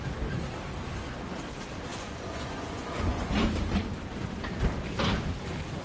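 Steady rumble and hiss of heavy rain over the covered market street, with metal stall carts being wheeled and clanking sharply about three and a half and five seconds in.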